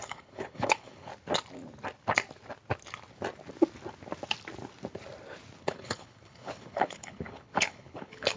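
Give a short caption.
Chewing and biting of a fried paratha roll, a dense run of irregular crisp crunches and clicks, with fingers tearing the flatbread.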